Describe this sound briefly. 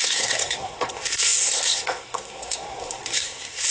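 Green onion stalks being cut into short pieces over a nonstick pan.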